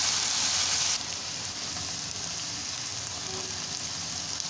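Diced potato, teasel gourd and yardlong beans frying in oil in a pan: a steady sizzle that drops quieter about a second in.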